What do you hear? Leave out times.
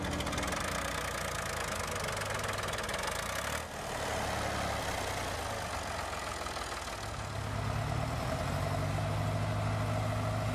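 Farm tractor engines running under load as the tractors churn their wheels through deep mud.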